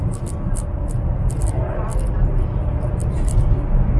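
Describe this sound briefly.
Steady low rumble of a high-speed train at speed, heard from inside the passenger carriage, with many light, irregular high ticks over it.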